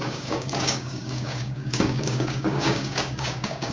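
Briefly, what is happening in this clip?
Cardboard product boxes being picked up and moved by hand: irregular taps, knocks and scraping rustles, over a steady low hum.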